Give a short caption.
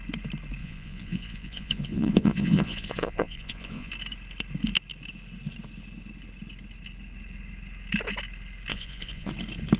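Heard underwater: gravel and small stones clicking and knocking as the suction nozzle of a 3-inch gold dredge draws them up, over the steady drone of the dredge's engine and pump.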